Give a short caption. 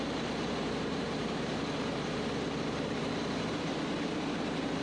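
Mack dump truck's turbocharged diesel engine idling steadily, freshly serviced with new filters and oil and its fuel system just primed, running smoothly.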